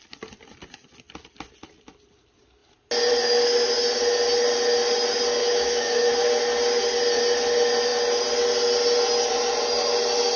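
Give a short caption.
Plastic zip bag rustling as crushed candy cane is tipped out.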